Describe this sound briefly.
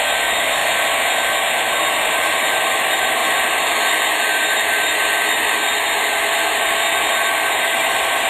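HO scale MTH SD70M-2 model diesel locomotives running steadily around the track, their Proto-Sound 3.0 onboard diesel engine sound playing through small speakers over the whir of motors and wheels. The sound is a steady noisy drone that keeps one level throughout.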